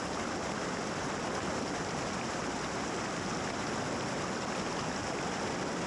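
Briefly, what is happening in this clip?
Shallow mountain stream running over rocks in small cascades: a steady, even rush of water.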